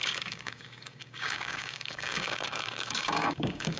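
Vacuum-sealed plastic meat packaging crinkling in spells as gloved hands peel it open and pull a raw tri-tip out, with one louder sudden sound about three seconds in.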